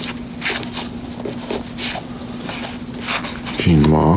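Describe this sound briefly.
Cardboard baseball trading cards being flipped and slid off a stack one by one, giving a scattered run of faint papery clicks and swishes.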